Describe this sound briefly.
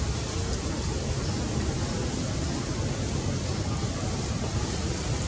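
Steady outdoor background noise: a low rumble and an even hiss with no distinct events.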